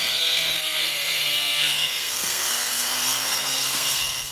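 Makita 4-inch angle grinder with a thin metal cutoff wheel cutting through mild steel flat bar: a steady loud grinding hiss with a high whine from the spinning wheel. It cuts off suddenly near the end.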